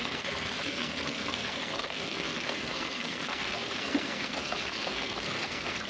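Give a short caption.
Running water.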